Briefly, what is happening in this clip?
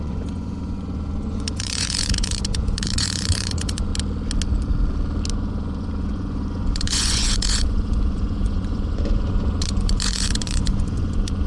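Boat's outboard motor running steadily at trolling speed, a low even hum, with a few short bursts of hiss and scattered light clicks over it.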